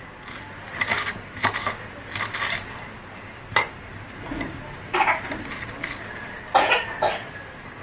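Kitchen knife slicing through cabbage onto a wooden chopping board: short, irregular crunchy cuts, about eight of them, spaced roughly half a second to a second apart.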